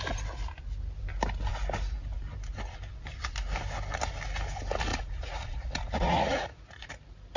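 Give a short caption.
Fabric rustling and scraping with small clicks as a small purse is pushed down into a black nylon shoulder bag and the bag's contents are handled.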